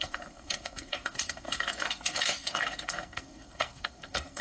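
Clear plastic blister packaging crackling and clicking as fingers flex and peel it open. An irregular run of sharp crinkles, loudest about two and a half seconds in.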